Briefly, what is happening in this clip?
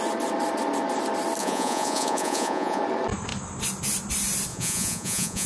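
Aerosol spray paint can spraying in a steady hiss.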